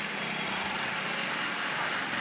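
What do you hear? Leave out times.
Air compressor running steadily, its motor humming under the steady hiss of air being pumped through the valve into a water-ballasted tractor rear tyre.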